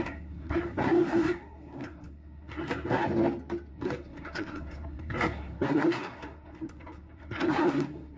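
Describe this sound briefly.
Compact excavator running, with a steady engine hum and a steady whine, while its steel bucket scrapes and knocks against broken concrete and rock in irregular clanks and crunches.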